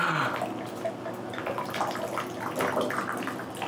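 Small splashes and drips of bathwater in a bubble-filled tub as a toddler dips and scoops with a plastic cup, scattered irregular plinks and sloshes.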